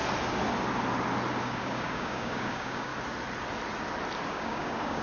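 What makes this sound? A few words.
background noise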